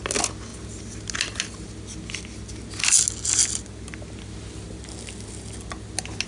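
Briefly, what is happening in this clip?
Small plastic toy containers handled and snapped open, and tiny clay slices and confetti poured out of them into a glass dish: a few short rustling bursts and sharp clicks.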